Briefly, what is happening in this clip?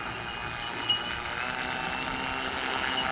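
Radio-controlled Kingfisher seaplane model's pylon-mounted motor running steadily as it taxis on the water.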